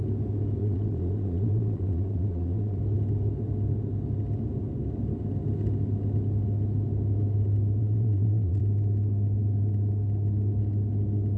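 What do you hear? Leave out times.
Turboprop airliner's engines and propellers droning steadily, heard inside the cabin as the Dash 8 Q400 rolls along the runway, with a strong low hum.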